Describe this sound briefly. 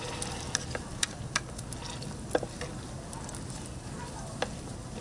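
Fish-cake patties frying in shallow oil on a flat griddle, sizzling steadily, with frequent sharp clicks and taps of a wooden spatula and a metal hand press against the pan.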